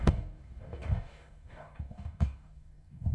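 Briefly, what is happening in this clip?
Footsteps thudding on carpeted wooden stairs, mixed with handling knocks on the handheld camera: a handful of uneven heavy thumps.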